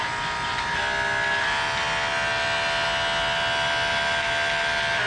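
Cordless five-speed pet grooming clipper running with a steady motor buzz. Its pitch steps up in clicks through the speed settings in the first two seconds, holds steady, then steps back down near the end.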